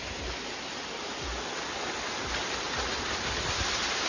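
Small waterfall pouring onto rocks into a shallow pool: a steady rush of falling water.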